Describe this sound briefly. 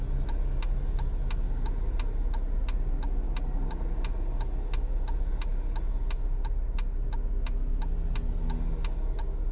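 Car engine idling at a stop.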